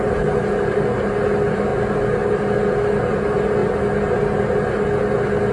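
A steady machine hum with several held tones over an even hiss, unchanging throughout.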